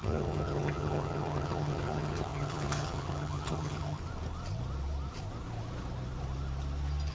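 Emergency vehicle siren in a fast yelp, sweeping up and down about three times a second, over a low rumble that grows louder toward the end.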